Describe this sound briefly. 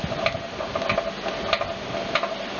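Blacksmith's forge fire burning hard and throwing sparks, crackling and popping irregularly over a steady hum.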